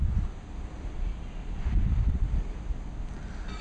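Wind buffeting the microphone: a low rumble with two stronger gusts, one at the start and one about two seconds in.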